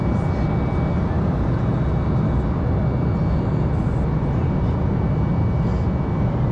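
Cabin noise of an Embraer 195LR in flight, heard from a window seat beside its CF34-10E turbofan: a steady deep rumble with a faint high, even tone.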